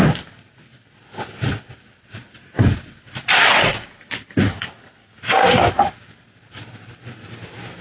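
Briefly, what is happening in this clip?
Footsteps and scattered knocks, thuds and crunches of a person moving through a debris-strewn room.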